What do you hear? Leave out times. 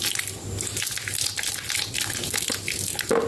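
Water-soaked Medicare White bar soap and its lather squeezed and crushed by hand in a plastic basin.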